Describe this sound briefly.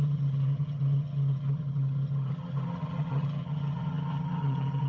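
Suzuki Bandit 650's inline-four engine running while riding, loud and steady, its pitch drifting slowly up and down with the throttle.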